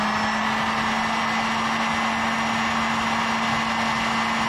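Ginour 2000 W electric heat gun running steadily, blowing hot air onto an aluminium can: a steady rush of air over a low, even hum from its fan motor.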